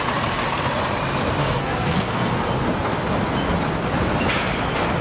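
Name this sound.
vehicle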